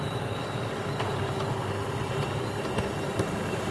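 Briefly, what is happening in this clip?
Hornby OO gauge model HST running along the track: a steady motor and running hum, with scattered sharp clicks of the wheels over rail joints.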